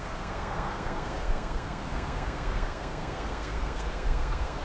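Outdoor ambience: wind gusting over the microphone with an uneven low rumble and a rustle of dry shrubs, with a few faint, short bird chirps.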